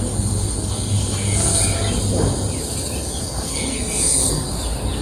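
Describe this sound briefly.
Steady high-pitched drone of insects.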